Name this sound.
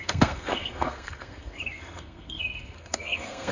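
bird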